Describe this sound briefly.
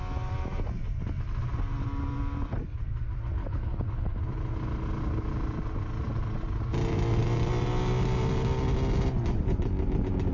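1980 Yamaha RD400's air-cooled two-stroke parallel twin being ridden, its pitch repeatedly climbing and falling as it accelerates, changes gear and slows.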